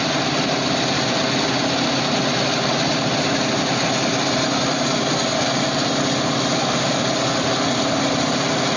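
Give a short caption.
Stone crusher plant running steadily: the crusher, vibrating screen and conveyor belts make a loud, unbroken machinery noise with a steady hum.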